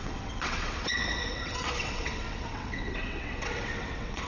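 Badminton rackets striking shuttlecocks: several sharp hits, the loudest a little over half a second in, with short high squeaks of sneakers on the court mat.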